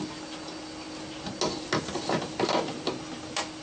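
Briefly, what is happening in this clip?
Small clicks and rustles of thin wire being handled and hooked onto the screw terminals of a garage door opener, in short scattered clusters, over a faint steady hum.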